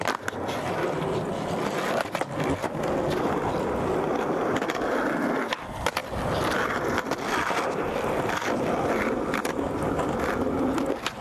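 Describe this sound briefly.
Skateboard wheels rolling steadily on rough concrete, with occasional sharp clacks of the board.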